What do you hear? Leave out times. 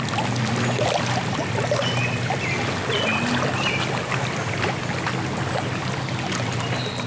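Lake water lapping and sloshing gently against a small boat's hull, with a low steady hum underneath and a few short high chirps.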